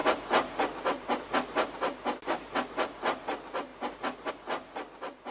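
Steam locomotive chuffing steadily, about four chuffs a second, growing fainter as the train pulls away.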